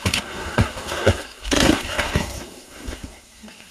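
Footsteps and trekking-pole tips knocking and scuffing on rock steps as a hiker climbs a steep trail, a handful of irregular clicks that trail off near the end.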